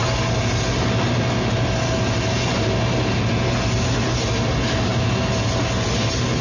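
Chicken-processing machinery and conveyors running steadily: a constant low hum with a thin steady tone and a wash of hiss.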